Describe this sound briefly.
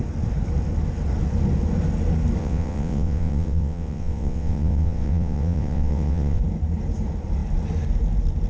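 Wind buffeting the microphone of a GoPro action camera on a moving road bicycle: a steady, unbroken low rumble.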